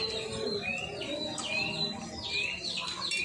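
Small birds chirping: short high chirps, some sliding down and some sliding up, repeating about two or three times a second.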